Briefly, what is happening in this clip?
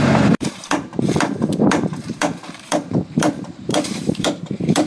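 A skid-steer loader's engine running steadily.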